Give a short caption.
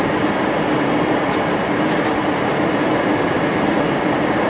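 Airliner cabin noise on final approach: steady engine and airflow noise with a low hum.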